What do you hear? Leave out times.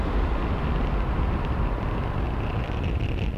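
Falcon 9 first stage's nine Merlin 1D engines during ascent, heard from a distance as a steady deep rumble.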